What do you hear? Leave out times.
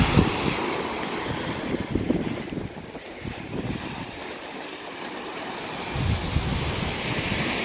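Wind gusting against the microphone in uneven rumbling buffets, over a soft, swelling wash of sea surf.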